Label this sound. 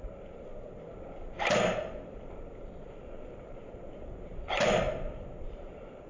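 airsoft gun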